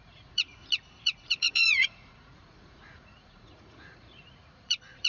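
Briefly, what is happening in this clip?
Red-wattled lapwing calling: short, sharp, high notes in quick runs of several, repeating throughout.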